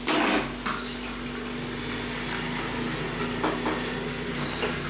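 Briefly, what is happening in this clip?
Metal slotted spoon clinking and scraping against steel cookware as deep-fried vegetable manchurian balls are scooped out of the oil: several sharp metal clinks.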